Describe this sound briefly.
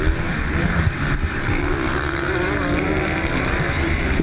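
Honda CRF450 single-cylinder four-stroke motocross engine at racing throttle, its pitch rising again and again as the rider revs up and shifts through the gears.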